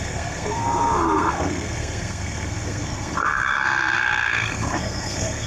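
Cattle mooing twice: a shorter, fainter call about a second in, then a louder call lasting over a second in the middle, over a steady low murmur of a crowded livestock market.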